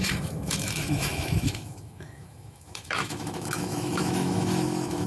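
A few metallic clicks and taps from a spanner working the brass fuel-pipe unions on a Lister SR3 diesel's injection pumps, the sharpest about three seconds in. Under them runs a steady low mechanical hum that cuts off near the end.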